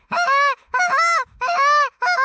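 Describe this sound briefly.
Hand-blown goose call.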